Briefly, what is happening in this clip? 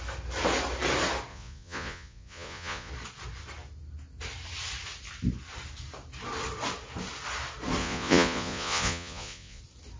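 Foam and plastic packing wrap crinkling and rustling in short, irregular bursts as it is handled and cut open with a knife.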